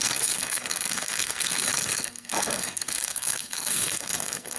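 Clear plastic packaging crinkling loudly as it is handled and opened, with short pauses about halfway through and near the end.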